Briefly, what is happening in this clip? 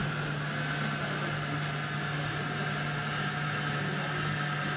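Steady hum and whir of radio-controlled model construction machines working, their small electric motors and hydraulic pumps running, with a few faint clicks.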